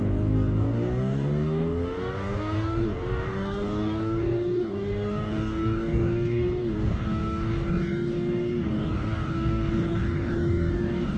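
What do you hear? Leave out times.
Ducati Panigale V4R's 998 cc V4 engine under full-throttle acceleration towards top speed. The pitch climbs through each gear and drops sharply at four quick upshifts.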